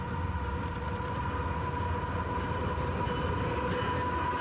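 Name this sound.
freight train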